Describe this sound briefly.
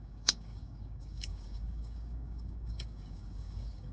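Hand pruning shears snipping the top shoots off chili pepper plants.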